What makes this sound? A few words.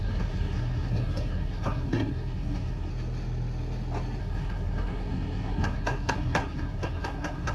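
spoon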